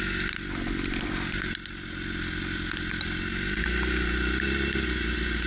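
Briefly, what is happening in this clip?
Motorcycle engine running steadily at a low idle, with scattered sharp ticks of rain hitting the camera.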